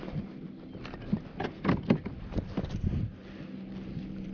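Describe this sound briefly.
A largemouth bass being landed into a kayak: scattered splashes, knocks and taps as the fish is brought aboard and handled.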